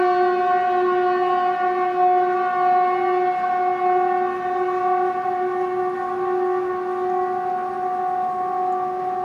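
A loud, sustained horn-like drone held at a single pitch, rich in overtones, easing off slightly toward the end. It is the unexplained 'trumpet sound in the sky' kind of noise.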